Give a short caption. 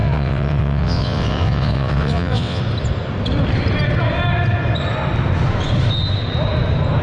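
Basketball bouncing on a hardwood court during live play, with players' voices calling out across a large, echoing sports hall over a steady low hall rumble.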